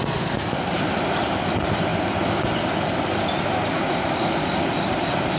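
Steady hiss of falling rain, with scattered irregular ticks of drops striking close by.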